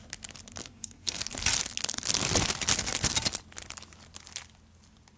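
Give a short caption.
Clear plastic bag holding plastic model kit sprues crinkling and crackling as it is handled.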